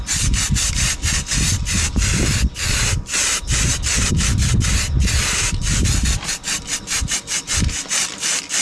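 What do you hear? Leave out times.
Aerosol spray-paint can spraying in bursts.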